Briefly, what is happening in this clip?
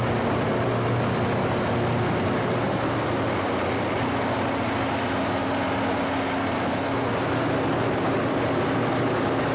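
Kohler 180 kW standby diesel generator set, driven by a John Deere 6081 inline-six diesel, running steadily at constant governed speed, with the load bank's cooling blower adding an even rush of air.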